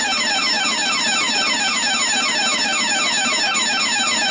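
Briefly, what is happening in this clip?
Electric burglar alarm bell ringing continuously in a rapid, unbroken clatter, steady in level with no pauses.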